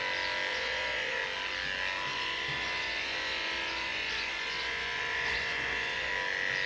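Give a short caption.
Corded electric dog-grooming clippers running steadily while shaving a Maltese's leg, a constant buzz with an even whine that holds without a break.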